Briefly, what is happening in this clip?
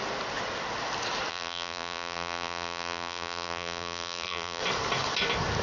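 Metal knife stirring thick ready-made wood filler in a plastic tub.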